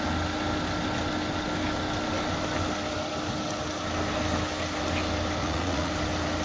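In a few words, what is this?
engine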